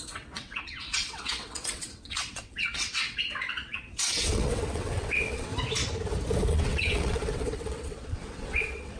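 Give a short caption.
Two budgerigars chirping and chattering in quick, irregular bursts of short high calls, with a few louder fluttering wing beats.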